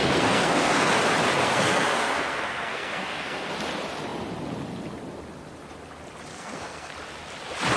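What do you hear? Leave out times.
Ocean surf.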